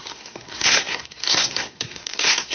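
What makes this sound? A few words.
slime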